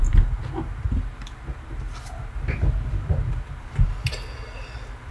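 Scattered soft clicks and light knocks of things being handled at a computer desk, with a brief rustle about four seconds in, as spilled water is dealt with.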